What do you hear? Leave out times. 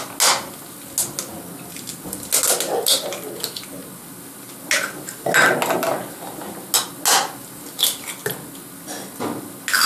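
Eggs being cracked open with a knife over a plastic mixing bowl.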